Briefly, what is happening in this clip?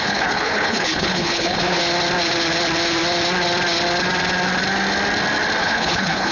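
125 cc two-stroke kart engine at full racing speed, its revs climbing along the straights and dropping off into the corners several times over.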